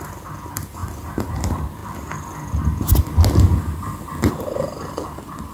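A domestic cat purring faintly as she kneads a soft blanket, with a few soft clicks in the middle.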